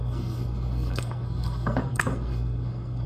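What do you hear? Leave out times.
Soft, quiet chewing with faint wet mouth clicks as a sauce-soaked plant-based chicken nugget is eaten, over a steady low hum.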